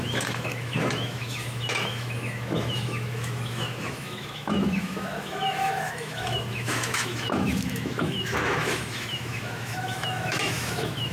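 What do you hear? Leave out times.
Scattered clicks and knocks of lug nuts and a socket being handled on an alloy wheel, with birds chirping in the background.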